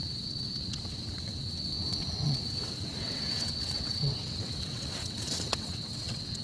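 A steady, high-pitched trill from night insects such as crickets runs unbroken. Under it is low rustling handling noise, a couple of soft thumps, and one sharp click about five and a half seconds in.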